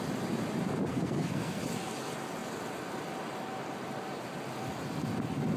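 Storm wind buffeting a car, heard from inside the cabin as a steady rushing noise.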